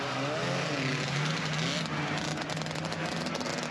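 Vintage two-stroke snowmobile engines running as sleds pull out one after another, the pitch rising and falling with the throttle.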